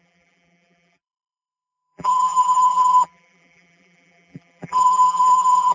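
Fire-dispatch radio alert tone: two identical long, steady beeps, each about a second, separated by a gap of about a second and a half. They sound between two readings of a structure-fire dispatch, as an alert to the responding companies.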